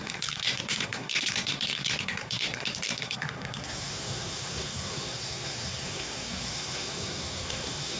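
White Krylon ColorMaxx aerosol spray paint can. For about four seconds there are rapid sharp rattling strokes, then a steady spray hiss as paint goes onto the wooden frame.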